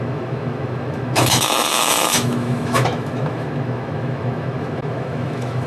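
Wire-feed MIG welder tack welding a clevis onto a hydraulic cylinder's rod end: a loud burst of arc noise about a second long, then a second, brief burst half a second later.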